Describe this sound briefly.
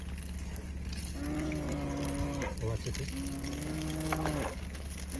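An animal calling again and again.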